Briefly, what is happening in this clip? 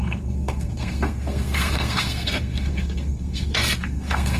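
Pages of a large picture book being handled and turned: soft paper rustles and light taps.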